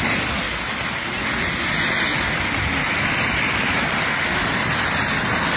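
Boiling hot spring churning and splashing: a steady rush of surging water, with wind buffeting the microphone.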